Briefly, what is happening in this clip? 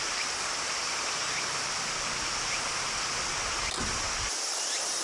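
Knocks and clunks from the rear storage fittings of a Toyota HiAce camper van as gear is stowed.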